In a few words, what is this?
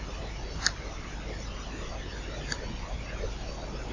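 computer mouse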